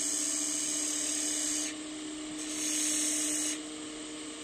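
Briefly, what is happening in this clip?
Wood lathe running with a steady motor hum while a tool is held against the spinning wood in a series of passes, each pass adding a hiss that stops when the tool is lifted off.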